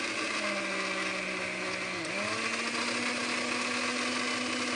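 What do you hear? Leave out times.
A 500 W countertop blender with a glass jar runs steadily, blending a thin liquid batter.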